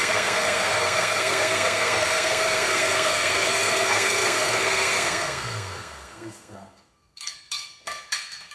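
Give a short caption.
Countertop blender blending avocado with sour cream and milk. It runs in two stretches.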